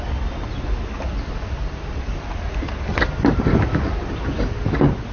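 Handling knocks on a wooden work board, like a hot glue gun being set down: a light click, then two sharp knocks about a second and a half apart, the second the louder, over a low steady background rumble.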